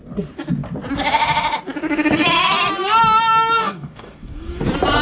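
Lambs bleating: a few long, high calls one after another, each lasting about a second.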